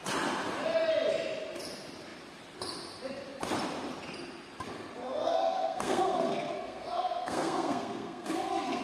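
Badminton rally in an echoing hall: rackets strike the shuttlecock about seven times, a sharp smack roughly every second, each ringing briefly in the room.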